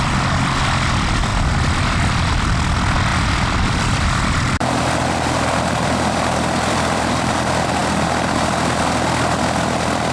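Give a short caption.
Light propeller aircraft's piston engine running steadily and loudly, with a steady low engine hum.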